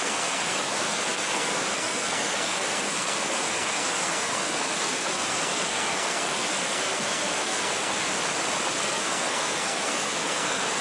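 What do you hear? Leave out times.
Mountain river water spilling over a low stepped weir and rock ledges in small cascades, a steady, even rush of falling water.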